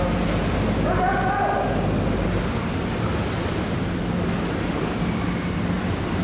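Steady rushing noise of wind and river water with a low boat-engine hum underneath; faint voices briefly about a second in.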